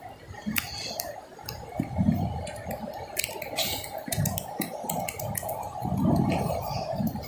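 Footsteps on wet beach sand at a walking pace, over the steady wash of surf, with scattered sharp ticks.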